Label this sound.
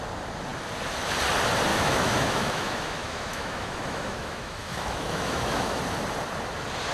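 sea waves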